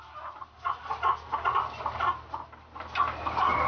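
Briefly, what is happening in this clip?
White Leghorn laying hens in wire cages clucking, in waves of calls, with many sharp short clicks of beaks pecking at the feed trough.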